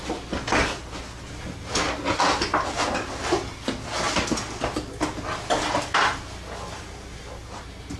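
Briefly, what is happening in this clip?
Stiff molded car floor carpet and its padding being pulled up, folded and dragged out of a stripped car floor: irregular rustling and scraping, with several sharp knocks.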